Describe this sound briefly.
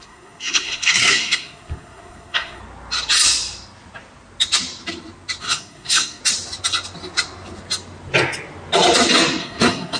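Metal parts of a DIY vacuum former being handled: an aluminium bar and its fittings give a run of irregular small clicks and knocks, with a few short scrapes.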